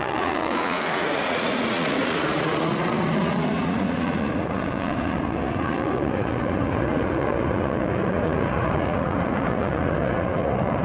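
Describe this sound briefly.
A formation of USAF Thunderbirds F-16 fighter jets flying overhead.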